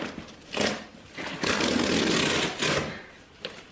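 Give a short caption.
Cardboard parcel box being opened by hand.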